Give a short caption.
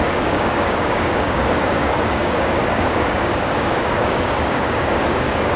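Shallow river rushing steadily over a stony bed, a continuous, even roar of water.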